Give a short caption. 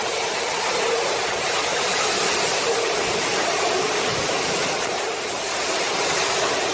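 Storm wind and heavy rain: a steady rushing noise, swelling a little now and then with the gusts.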